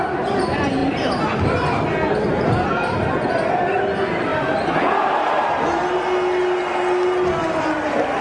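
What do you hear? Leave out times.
Basketball game in a gym: the ball bouncing on the court among a constant crowd murmur of voices.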